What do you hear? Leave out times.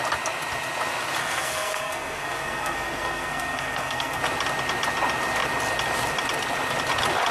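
Steady mechanical hum with a constant high whine, as heard inside a vehicle.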